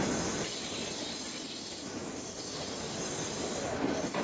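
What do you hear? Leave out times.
A Union Pacific freight train of loaded autorack cars rolling past, its steel wheels running on the rails.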